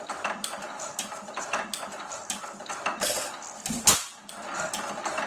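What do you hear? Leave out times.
1903 Fairbanks-Morse Type N 5 HP single-cylinder hit-and-miss gasoline engine running, with a steady, rapid mechanical clatter from its moving parts.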